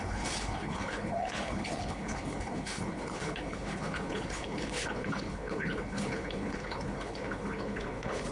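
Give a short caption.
Wood gas bubbling through the water in a homemade bubbler jar: a continuous irregular patter of small bubbles, the sign that the heated wood is giving off gas well.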